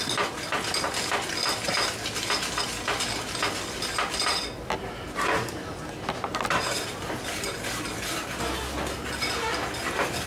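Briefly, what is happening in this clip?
Wire whisk stirring a butter, brown sugar and corn syrup caramel in a stainless steel saucepan, rapid metallic clicks and scrapes against the pan as the mixture heats, not yet boiling.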